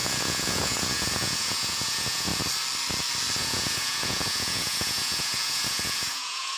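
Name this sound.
angle grinder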